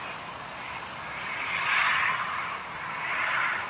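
Outdoor background noise with two soft rushing swells, one about halfway through and a second shorter one near the end.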